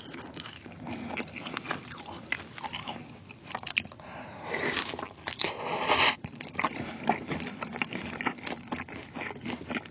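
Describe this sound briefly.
Close-miked biting and chewing of tangsuyuk, battered Korean fried pork soaked in sweet-and-sour sauce: steady wet crunching and smacking.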